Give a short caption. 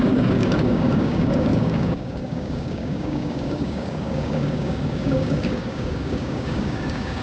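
Tatra T3 tram rolling past close by.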